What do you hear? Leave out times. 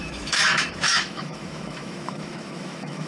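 Steel bed frame rails clanking against each other as they are gathered up.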